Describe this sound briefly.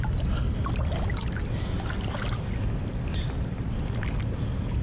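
Water sloshing and small scattered splashes as a horse-eye jack is held by the tail in the water and swished to revive it before release, over a steady low rumble.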